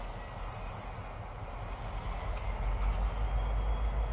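Two EMD diesel locomotives, a GP50 and a GP38-2, running light toward the crossing. Their engines make a low rumble that grows louder about three seconds in.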